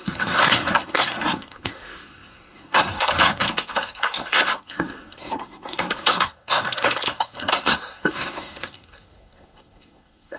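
Clear plastic donut packaging handled over the donuts: crinkling and sharp plastic clicks in spurts with short pauses, the sharpest snap about half a second in.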